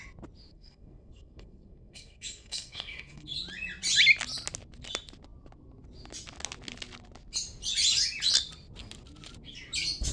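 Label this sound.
parrot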